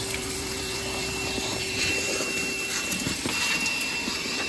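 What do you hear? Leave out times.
Milwaukee 2-gallon cordless wet/dry vacuum running steadily with a high whine as its nozzle sucks dirt off a truck floor, with short crackles of debris going up the hose.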